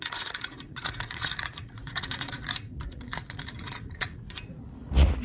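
The clockwork key of a wind-up tin robot cart toy being turned, its ratchet making rapid clicks in irregular bursts. About five seconds in there is a single thump.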